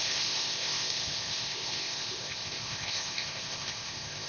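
Pork spare ribs sizzling steadily as they fry in hot oil in a wok.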